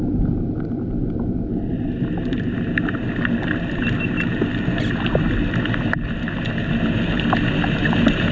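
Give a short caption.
Underwater reef sound picked up through a camera housing: a low rumble of water with many scattered sharp clicks and crackles.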